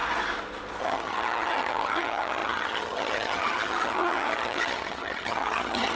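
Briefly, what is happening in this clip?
Optimum 700 cold press juicer's slowly turning auger crushing cucumber, with irregular crunching and cracking as the produce is pressed down the chute.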